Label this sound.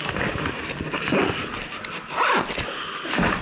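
clothing rustle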